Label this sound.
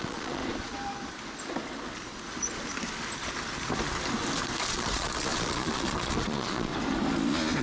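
dirt bike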